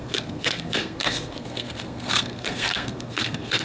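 A deck of tarot cards being shuffled in the hands: a quick run of card slaps and riffles, a short pause near the middle, then another run.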